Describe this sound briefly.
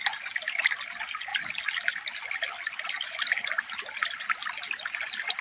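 Shallow stream trickling and babbling over stones, a steady sound full of fine crackles.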